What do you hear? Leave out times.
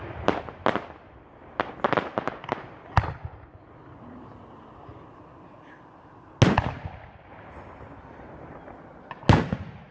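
4-inch (100 mm) aerial firework shells booming.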